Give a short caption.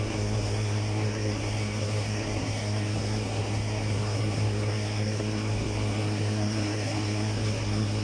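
Condenser tumble dryer running with a steady low hum and whirr, tested for the customer's complaint that it is noisy inside.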